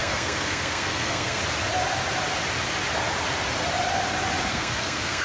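Steady rushing background noise, with faint voices far off and a brief sound near the end.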